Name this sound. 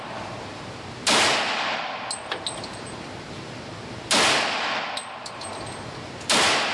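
pistol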